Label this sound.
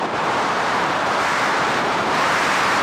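RC plane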